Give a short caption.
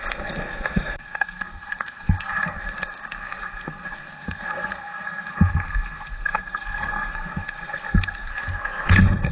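Muffled underwater sound through a camera housing. It starts as a faint steady hum with a couple of thin tones.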